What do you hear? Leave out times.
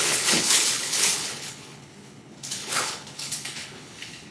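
Household door and handling noises: a door opening and shutting, with irregular knocks, a short rising squeak and rustling.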